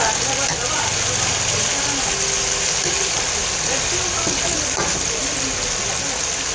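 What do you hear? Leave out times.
Chopped tomatoes, onions and garlic sizzling in oil in a wok, with a spatula stirring and scraping against the pan. The spatula gives sharp clicks and knocks now and then.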